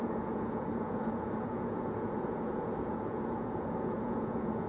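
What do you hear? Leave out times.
Passenger train running steadily along the track, heard from on board as a continuous rumble with a steady motor hum.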